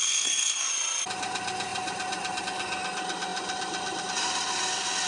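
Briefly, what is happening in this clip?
Bandsaw running and cutting 9mm plywood, a steady whine with several high tones.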